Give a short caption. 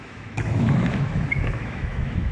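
Skateboard wheels rolling over concrete, broken several times by sharp clacks and thuds as the board pops, strikes and lands.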